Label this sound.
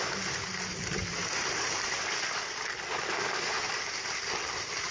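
skis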